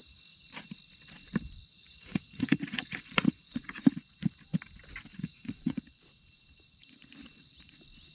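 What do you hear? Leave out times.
Footsteps on a muddy bank, coming in several bursts of quick steps with pauses between, over a steady high chorus of insects.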